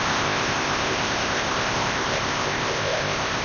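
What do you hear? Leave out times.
Waterfall and river water rushing over rock ledges: a steady, even rush.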